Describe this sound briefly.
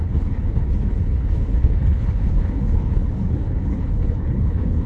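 A car driving steadily along a road: a continuous low rumble of engine and tyre noise that holds even throughout.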